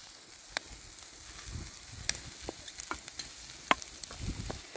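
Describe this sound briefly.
Wood embers crackling under kebab skewers in a stone fire pit: scattered sharp crackles and pops.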